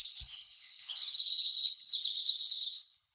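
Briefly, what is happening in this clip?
Birds singing nearby.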